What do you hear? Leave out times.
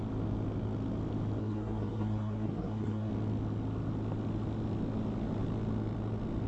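CFMoto Papio XO-1 minibike's small single-cylinder four-stroke engine running at a steady cruise, with a steady rush of wind and road noise while riding.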